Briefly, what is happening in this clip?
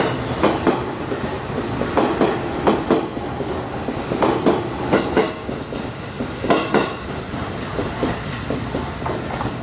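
JR East E531 series electric train pulling out and running away.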